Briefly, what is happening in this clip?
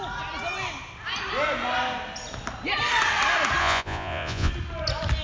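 Basketball being dribbled and bouncing on a hardwood gym floor, with players and spectators calling out and shouting at intervals, echoing in the large hall.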